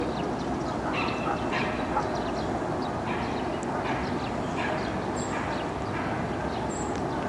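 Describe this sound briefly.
Birds chirping with short scattered calls over a steady, faint background hiss.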